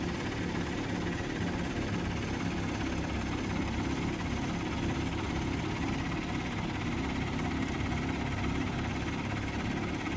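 Diesel engines of a Bizon Z056 combine harvester and an Ursus 912 tractor running steadily side by side while the combine unloads grain into the tractor's trailer.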